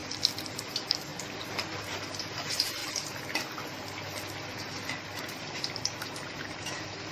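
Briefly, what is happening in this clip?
Mirchi bada, batter-coated stuffed green chillies, deep-frying in hot oil in a steel kadhai: a steady sizzle with many small crackles and pops as they fry golden.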